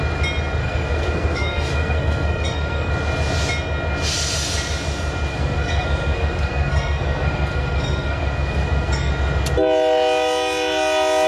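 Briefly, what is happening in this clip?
Union Pacific freight train's lead GE Dash 9 diesel locomotive sounding its air horn in the grade-crossing pattern: two long blasts, one short.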